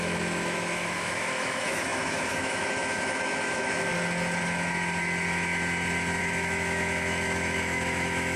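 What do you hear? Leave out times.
Macpower Turn O' Mill 200 CNC turn-mill centre running a machining cycle.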